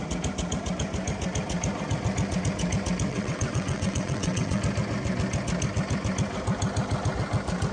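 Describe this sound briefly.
Home-built band sawmill's engine idling with a fast, even beat.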